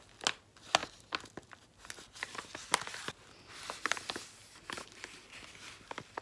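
Paper envelope being handled and turned over: crinkling and rustling paper with many sharp little crackles and clicks, and a few longer rustles.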